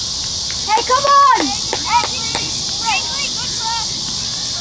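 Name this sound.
crowd voices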